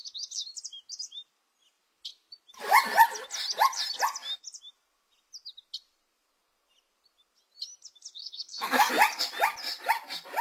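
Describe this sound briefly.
Zebra calling.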